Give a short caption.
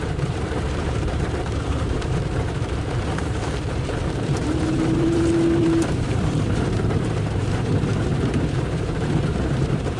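Steady low rumble inside a car's cabin with rain falling on the windshield.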